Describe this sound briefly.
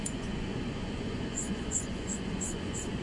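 Hair-cutting scissors snipping through short hair in quick runs of sharp little clicks, with pauses between the runs, over a steady background hiss.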